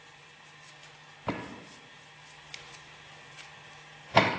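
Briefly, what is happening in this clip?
Two light mallet blows on a Westfalia separator's closing chamber bottom, driving it down into the annular piston.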